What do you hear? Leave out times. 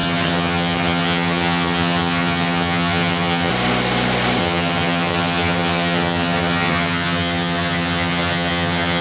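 Greenhouse unit heaters' 1-horsepower blower motors and fans running with a steady electric hum, loaded onto the backup generator.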